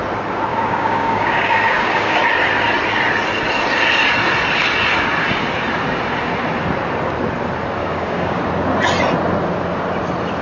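NAS332 Super Puma military helicopters flying at a distance: a steady rumble of turbine and rotor noise with a faint steady high tone. A short burst of noise comes about nine seconds in.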